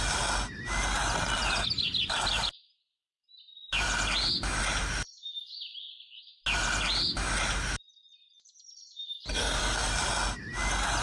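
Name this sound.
trowel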